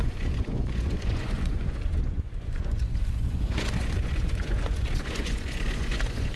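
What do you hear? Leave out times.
Wind rushing over a chest-mounted action-camera microphone as a mountain bike rides down a dirt trail, with the tyres on the dirt and many small knocks and rattles from the bike over rough ground.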